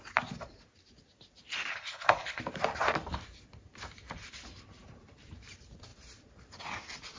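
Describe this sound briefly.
Pages of a paper booklet being flipped and handled by hand.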